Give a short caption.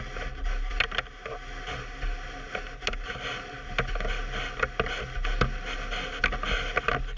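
Handling noise from a camera mounted on a surfboard being carried: frequent small knocks and scrapes over a steady rumble and hiss.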